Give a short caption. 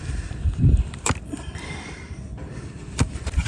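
A flat hoof-paring blade pressed down through a donkey's hoof wall against a wooden block, trimming off the horn.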